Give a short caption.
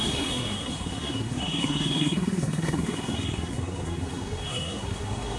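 Road traffic.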